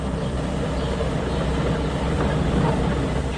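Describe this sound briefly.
Horse whinnying loudly.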